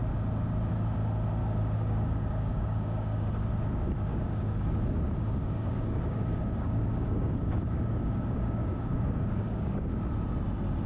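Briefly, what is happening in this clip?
BMW motorcycle engine running while riding through city traffic.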